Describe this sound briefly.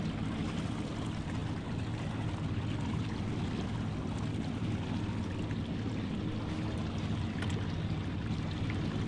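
A boat engine running steadily with a low hum, with water sloshing around the hull.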